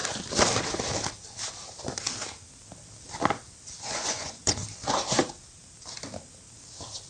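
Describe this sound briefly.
Plastic packaging and T-shirt fabric rustling and crinkling as the shirt is unfolded and handled, in faint, irregular short bursts.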